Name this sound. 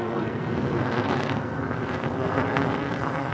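jet engine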